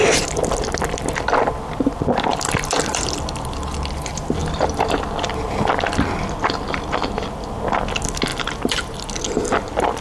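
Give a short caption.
Close-miked eating sounds: black bean noodles (jjajangmyeon) being slurped and chewed.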